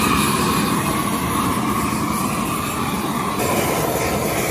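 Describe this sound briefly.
Propane weed-burner torch running with a steady, loud rush of flame, played over squirrel carcasses on a wire grate to singe off the fur.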